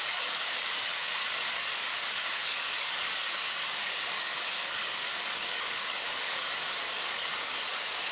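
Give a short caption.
HO scale model freight trains' wheels rolling steadily over the sectional track, making an even rushing hiss.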